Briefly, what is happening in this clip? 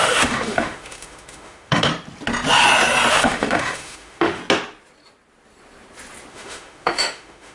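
Metal hand bench plane shaving a board in two long strokes.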